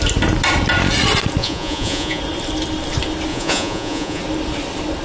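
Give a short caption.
Perforated steel skimmer stirring and scraping besan and semolina through melted ghee in an iron kadhai.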